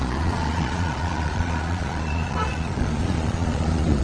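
Busy street traffic: a steady engine rumble from passing cars and an auto-rickshaw, with a brief faint toot near the middle.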